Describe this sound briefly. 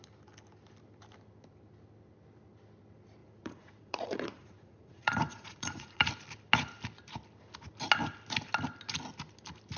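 Wooden pestle knocking and a metal spoon scraping and clinking in a clay mortar as wet salad ingredients are pounded and tossed together.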